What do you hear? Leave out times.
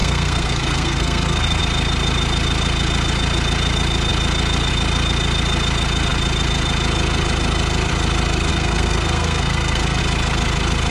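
Cummins 4BT 3.9-litre four-cylinder turbo diesel running under way, with a thin high turbo whistle over the engine note.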